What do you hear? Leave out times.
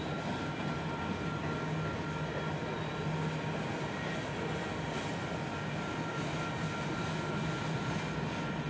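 Union Pacific freight train of covered hopper cars rolling past at close range: a steady, loud rumble and clatter of steel wheels on the rails, with a thin steady ringing tone over it.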